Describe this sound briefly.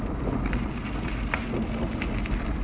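Steady low rumble of wind and road noise on a moving action camera's microphone, with a few sharp clicks and knocks.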